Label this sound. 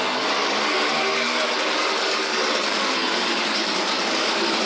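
vehicle engine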